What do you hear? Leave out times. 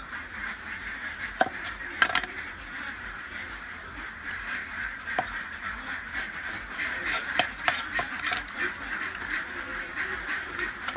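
Cleaver chopping lemongrass stalks on a wooden chopping board: a few separate cuts.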